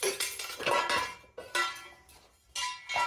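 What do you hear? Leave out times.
Power impact wrench fired in short bursts, tightening the wheel's lug nuts. The later bursts rattle rapidly as it hammers.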